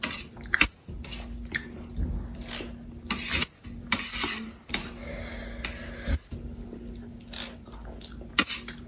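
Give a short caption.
Close-miked chewing of fried momos and spicy Maggi noodles.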